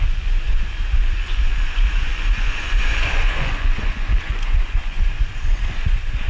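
Wind buffeting the microphone of a camera on a moving bicycle: a low, unsteady rumble, with a hiss of tyres and road noise that swells about three seconds in.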